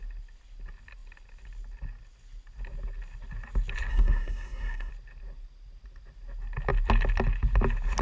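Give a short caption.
Rustling and footsteps through long grass and brush.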